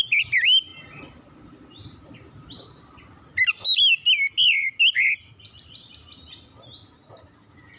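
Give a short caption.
Male oriental magpie-robin (kacer) singing.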